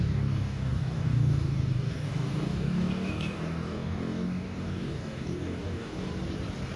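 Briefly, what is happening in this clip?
Street traffic: motor vehicle engines running and passing close by.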